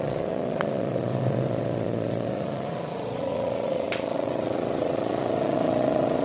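Home-made table fan driven by a 775 DC motor, powered from a USB phone charger, running steadily: a hum made of several even tones, a little louder from about halfway, with two small clicks.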